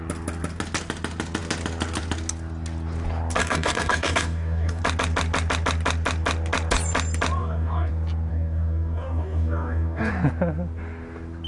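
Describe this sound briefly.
Airsoft rifle firing.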